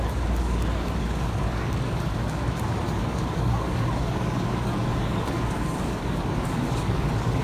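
Steady low hum under a continuous outdoor background noise, with no distinct events.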